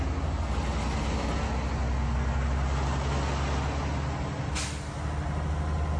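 Semi-truck engine running at low speed, heard from inside the cab as a steady low drone over road noise. About five seconds in comes one brief, sharp hiss.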